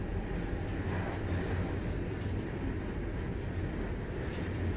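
Guangzhou Metro Line 6 linear-motor train running through a tunnel, heard from inside the passenger car as a steady, heavy rumble and rush of running noise. A brief high squeak comes about four seconds in.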